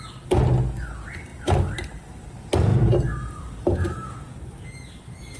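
Four heavy knocks about a second apart, each ringing briefly, with birds chirping in the background.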